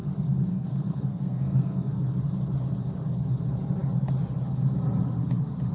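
Steady low hum inside the cabin of a stationary car with its engine idling.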